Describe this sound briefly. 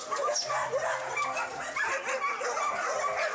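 A large pack of kennelled dogs barking over one another in a dense, unbroken chorus.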